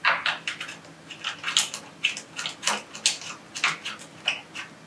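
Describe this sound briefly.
Light, irregular clicks and scrapes of hard plastic and small screws as a round plastic exhaust vent adapter is fitted and screwed onto the back panel of an xTool M1 laser cutter.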